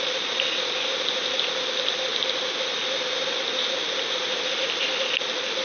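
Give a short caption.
Underwater noise picked up through a GoPro's waterproof housing on a lake bottom: a steady hiss with a faint hum and a few sharp clicks.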